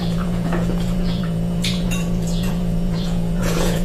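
A person chewing soft boiled pork with wet mouth clicks and smacks, eating by hand, over a steady low hum. A louder rustling smack comes near the end.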